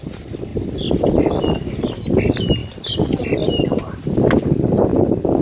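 Birds chirping in a run of short, high calls, over uneven rumbling wind noise on the phone's microphone, with one sharp click near the end.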